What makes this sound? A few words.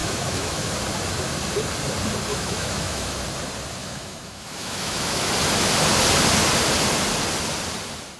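river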